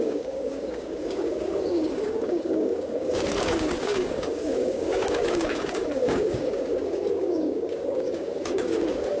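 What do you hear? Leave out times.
Many domestic roller pigeons cooing at once, a dense overlapping chorus of coos, with a few short rustles.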